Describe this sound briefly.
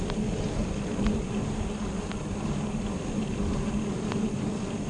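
Riding a bicycle: wind buffeting the microphone over a steady low road rumble.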